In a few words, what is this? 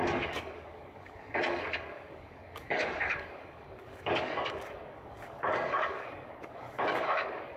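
pile driver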